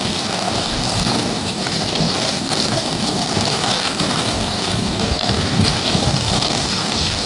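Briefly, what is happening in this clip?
Water from a garden hose spraying and splattering onto a bison's thick, wet coat: a steady hiss of spray.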